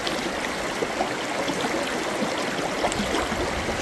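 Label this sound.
stream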